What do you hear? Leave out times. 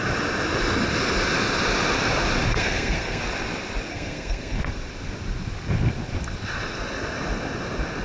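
Ocean surf washing and breaking around a wader in the shallows, swelling and easing as waves come through, with wind on the microphone. A few sharp knocks stand out.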